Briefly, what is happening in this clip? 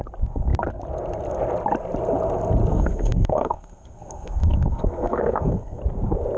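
Muffled water sound picked up by a waterproof GoPro held at and just under the surface: sloshing and gurgling that swells and fades, with frequent short knocks and clicks.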